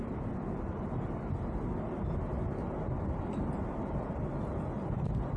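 Wind buffeting an action camera's microphone: a steady, fluctuating low rumble with no clear pitch.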